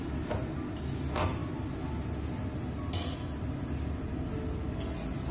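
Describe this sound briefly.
Onion and garlic paste sizzling in hot oil in a metal kadai while a metal spatula stirs it. The spatula scrapes and knocks against the pan several times. The paste is being fried down and kept moving so it doesn't catch on the bottom.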